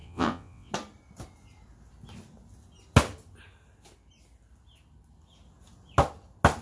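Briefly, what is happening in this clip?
Sharp knocks and clacks, seven in all.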